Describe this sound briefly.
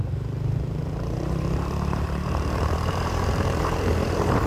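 Motorcycle engine running while riding along a street.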